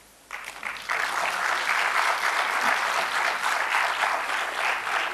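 Audience applauding, fairly faint, beginning about half a second in and holding steady as a dense patter of claps.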